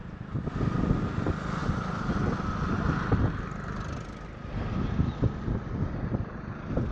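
Wind buffeting the microphone over the engine and road noise of a moving motorcycle, with other traffic, a motorcycle and a tractor, passing close alongside.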